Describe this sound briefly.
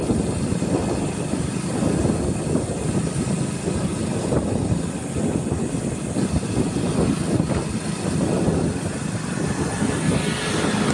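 A motorcycle running steadily at riding speed, its engine mixed with wind rushing over the microphone and road noise.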